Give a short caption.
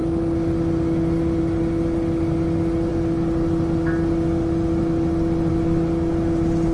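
Truck-mounted well-pump hoist rig's engine running at a steady speed, a constant hum.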